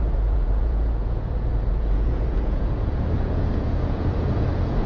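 Motorcycle riding steadily along a paved road: the engine's low hum and tyre noise under a heavy, even rush of wind over the microphone.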